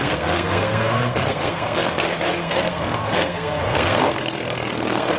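Four-cylinder demolition derby car engines revving hard, their pitch rising and falling as the cars push and ram each other.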